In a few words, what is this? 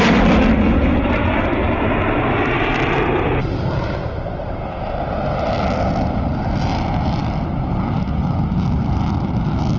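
jet engine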